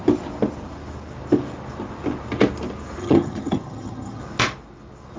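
Light plastic clicks and knocks as a lamp in a plug-in lampholder is pushed into a power strip socket, then one sharp click about four and a half seconds in as the strip's rocker switch is flipped on.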